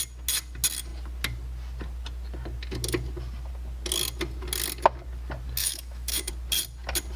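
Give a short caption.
Hand ratchet clicking in short bursts of rapid clicks, with pauses between them, as a 12 mm socket on an extension backs out the bolts holding a brake master cylinder to the vacuum booster.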